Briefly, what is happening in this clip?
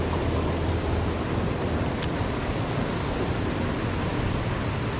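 Fast-flowing river rushing steadily over rocks.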